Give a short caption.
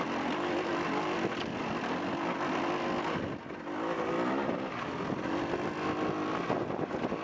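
Enduro dirt bike engine ridden over rough rocky trail, its revs rising and falling constantly as the throttle is worked, with rattling and wind noise close to the rider.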